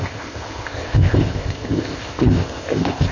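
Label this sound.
water splashing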